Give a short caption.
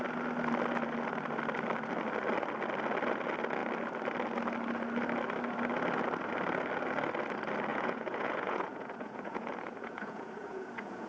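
Yamaha Fazer YS250's single-cylinder engine running as the motorcycle rides along, mixed with a steady rush of wind and road noise.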